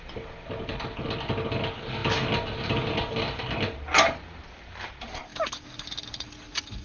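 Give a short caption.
Metal tools clinking and knocking as the cutter on a small milling machine is changed and a boring bar is set into the bore of a cast aluminium cylinder block. A steady machine hum runs under it in stretches.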